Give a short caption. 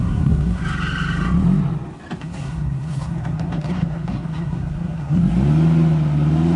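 Mitsubishi L300 4x4 van's 2.4-litre 16-valve petrol engine running under load as the van crawls up a rock step.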